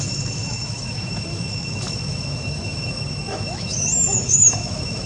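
Steady high-pitched drone of forest insects over a low background rumble, with a brief, loud, high wavering squeal about four seconds in.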